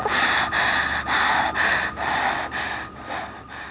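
A woman gasping and panting for air in quick, short breaths, about two or three a second, growing quieter toward the end: catching her breath after being smothered under a sheet wrapped around her head.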